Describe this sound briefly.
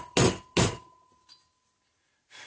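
Nylon-faced mallet tapping a driver rod to push a valve guide deeper into a Kohler Courage cylinder head.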